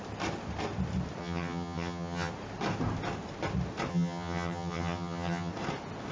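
Paintbrush dabbing and stroking acrylic paint onto a canvas: a run of short, irregular taps, about two or three a second.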